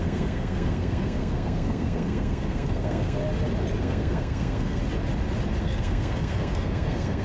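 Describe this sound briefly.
Freight train's tank cars and open hopper cars rolling past at close range: a steady, loud noise of steel wheels on the rails.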